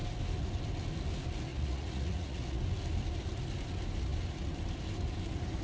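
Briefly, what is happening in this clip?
Steady road noise inside a Tesla electric car driving in heavy rain: tyres hissing on the wet road and spray from the road, over a deep steady rumble with a faint hum.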